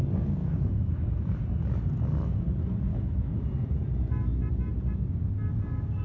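Engines of a large pack of motorcycles rumbling steadily as they ride slowly past, with several short horn toots a little past the middle.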